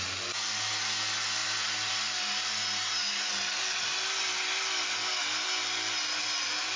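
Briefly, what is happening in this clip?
Handheld cordless power tool running continuously against wood, with a steady motor whine.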